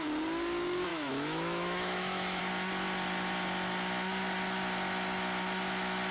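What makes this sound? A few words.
chainsaw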